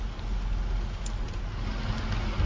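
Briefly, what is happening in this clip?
Steady rain falling on and around a car, heard from inside the car with the engine's low idling hum beneath it.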